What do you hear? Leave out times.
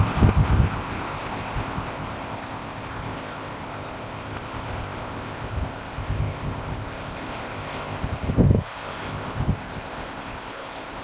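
Heavy rain pouring down steadily, with wind buffeting the microphone.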